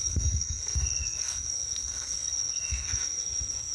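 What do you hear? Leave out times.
Steady, high-pitched drone of forest insects.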